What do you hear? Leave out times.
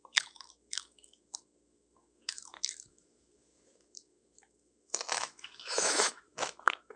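Close-miked eating of sweet potato: biting and chewing with wet mouth clicks and smacks.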